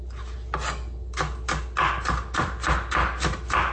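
Kitchen knife chopping a red bell pepper on a plastic cutting board: a few scattered cuts, then from about two seconds in a steady run of about four knife strikes a second.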